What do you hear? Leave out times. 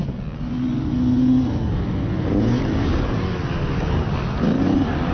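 Yamaha motocross bike's engine, heard up close from an onboard camera, revving up and falling back over and over as the rider accelerates, shifts and rolls off the throttle around a dirt track.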